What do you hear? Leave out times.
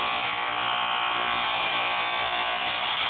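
Electric hair clippers running with a steady buzz as they cut through short hair.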